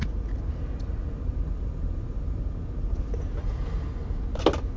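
Trading card being handled in a clear rigid plastic toploader: a soft scrape under half a second in and a sharper one about four and a half seconds in, over a low steady hum.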